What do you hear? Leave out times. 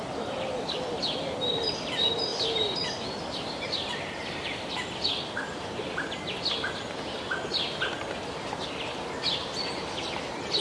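Several birds singing and calling outdoors in short high chirps.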